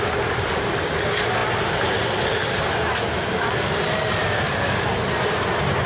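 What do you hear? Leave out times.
Busy city street ambience.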